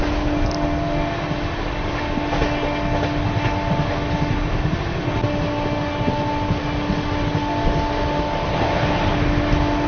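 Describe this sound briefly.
Express passenger train running at speed, heard from beside its coach.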